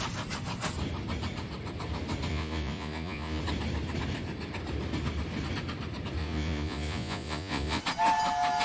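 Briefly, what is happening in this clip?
Model train's wheels clicking fast and steadily over the track joints as the string of tank wagons rolls past.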